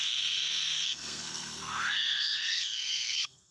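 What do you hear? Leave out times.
Young eagle giving about four long, shrill screaming calls in a row, some wavering and sliding up in pitch, with short gaps between them: a hungry chick's food-begging calls as it is fed.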